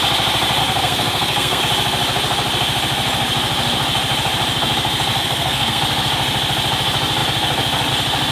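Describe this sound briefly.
Belt-driven band sawmill running, its blade cutting lengthwise through a large log in a steady, continuous whine and rasp.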